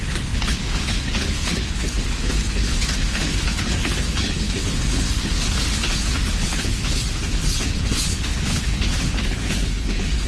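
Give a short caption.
Empty open-top coal hopper cars of a long freight train rolling steadily past, the wheels clicking over rail joints over a continuous low rumble.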